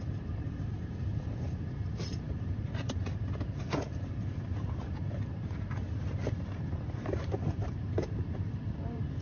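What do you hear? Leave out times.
Rustling, scraping and clicking of a package being opened by hand, with the phone rubbing against clothing. A steady low rumble runs underneath.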